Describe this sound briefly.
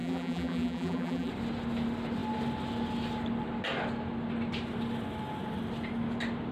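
Steady machine hum filling a small room.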